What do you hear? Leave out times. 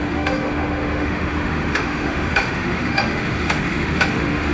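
A vehicle engine running steadily under crowd voices.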